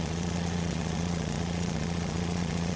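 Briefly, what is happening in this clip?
Harley-Davidson V-twin motorcycle engine running steadily at low road speed.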